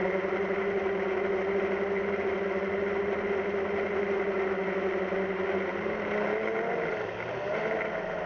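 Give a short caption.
DJI Phantom quadcopter's electric motors and propellers whirring steadily in flight, heard up close from the GoPro mounted on the drone.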